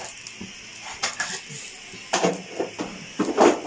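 Kitchen utensils clattering and knocking in short bursts, three times, the last the loudest near the end, as salt is added to the earthenware cooking pot.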